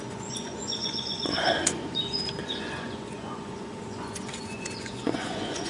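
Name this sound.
birds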